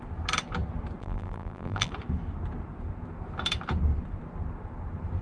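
Four sharp metallic clicks from a wrench, a second and a half to two seconds apart, as a new spark plug is turned down in short strokes into an Echo PB-250LN leaf blower's cylinder, flattening its sealing washer.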